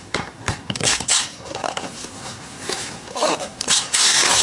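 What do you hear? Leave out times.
Cordless screwdriver running in several short bursts with clicking, driving bolts into a motorcycle's rear tray and snugging them up part-way rather than to full torque.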